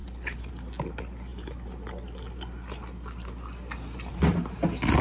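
A man biting into and chewing a soft taco close to the microphone, with faint, scattered mouth sounds. Near the end come a couple of louder handling noises.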